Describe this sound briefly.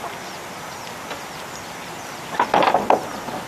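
A few scattered knocks of wood being handled.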